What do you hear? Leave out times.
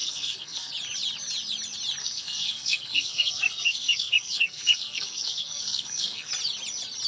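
A flock of Muscovy ducklings peeping constantly, many high calls overlapping.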